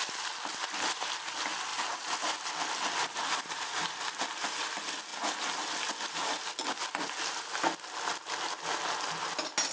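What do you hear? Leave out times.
Sliced onions with ginger-garlic and onion paste sizzling in hot oil in a wok, with a metal spatula scraping and clinking against the pan as they are stirred.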